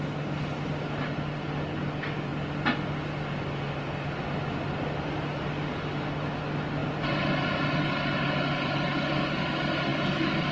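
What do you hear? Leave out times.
Heavy vehicle engine running steadily.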